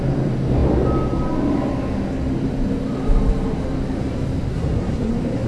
Gerrit Rietveld Academie - Change of Anouncement
During the day the intercom made an anouncement that was rather unusual.